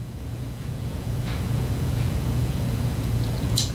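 A steady low hum with a faint haze of noise, growing slightly louder, and a brief soft hiss near the end.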